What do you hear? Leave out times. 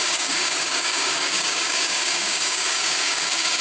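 SECR C Class 0-6-0 steam locomotive standing in steam, with a loud, steady hiss of escaping steam that hardly varies.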